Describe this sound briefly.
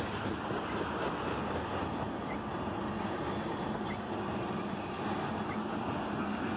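Canadian Pacific oil train of loaded tank cars rolling past on the rails: a steady noise of steel wheels on track, with faint evenly spaced clicks.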